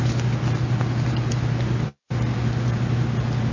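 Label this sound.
background hum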